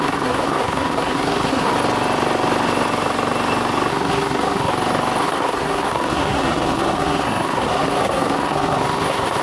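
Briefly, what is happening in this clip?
A 7¼-inch gauge miniature train running along its track, with a steady loud rattle from its wheels and carriages.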